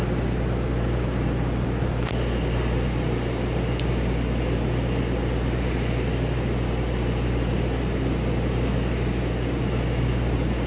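Steady low mechanical hum, with one sharp click about two seconds in and a fainter click about two seconds later.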